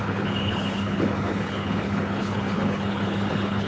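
Steady low hum over background room noise, with a faint soft knock about a second in.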